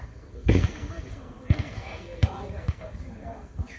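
People talking, unclear, with about five dull thumps at irregular intervals.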